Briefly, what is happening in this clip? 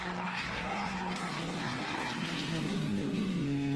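Turbocharged 5.3-litre iron-block V8 of a Holden VY Clubsport revving and running hard down a drag strip, its pitch rising and falling through several edits.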